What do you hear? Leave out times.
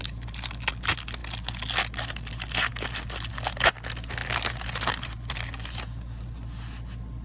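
Foil wrapper of a 1991-92 Upper Deck basketball card pack being torn open and crinkled.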